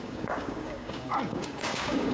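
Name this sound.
cricket bat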